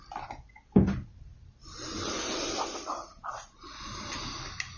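Plastic building bricks being handled: a single click about a second in, followed by a soft hissing rustle lasting about a second and a half, and fainter rustling after it.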